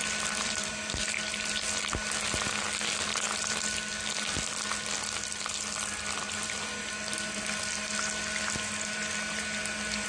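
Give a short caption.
Small electric toy motor whirring steadily as it drives a miniature hand pump through a rubber-band belt, with water gushing from the pump's spout and splashing onto wet concrete.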